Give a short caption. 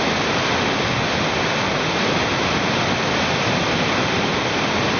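Whitewater river in flood at very high water: the rapids make a loud, steady rush of churning water.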